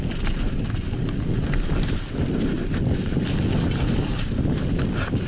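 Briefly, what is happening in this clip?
Wind buffeting the microphone while a Trek Remedy 7 full-suspension mountain bike rides down a rough trail, with tyre noise and frequent clicks and knocks from the bike rattling over the ground.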